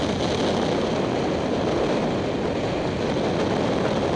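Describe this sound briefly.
Steady wind rush on a helmet-mounted camera with the 2007 Kawasaki Ninja 250's parallel-twin engine running at an even cruise.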